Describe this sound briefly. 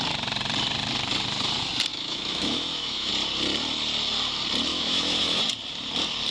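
Dirt bike engine heard close up from the rider's seat, running continuously.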